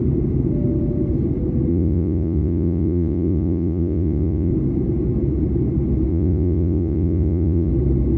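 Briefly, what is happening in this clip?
Steady cabin drone inside a Boeing 737-800 climbing out, its CFM56-7B turbofan engines and the airflow over the fuselage making a low, even rumble.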